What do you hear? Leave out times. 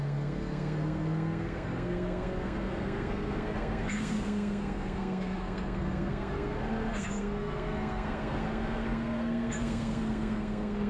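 A race car's engine heard from inside its stripped cabin, pulling hard under full throttle with its note climbing.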